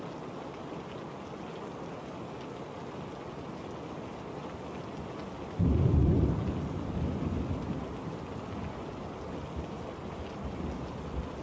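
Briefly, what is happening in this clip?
Steady rain falling on a wet surface.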